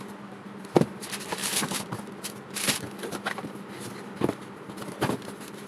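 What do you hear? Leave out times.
Cardboard mailer box being opened and unpacked by hand: paper and card rustling, with scattered light clicks and taps as items are picked up and set down. A steady low hum runs underneath.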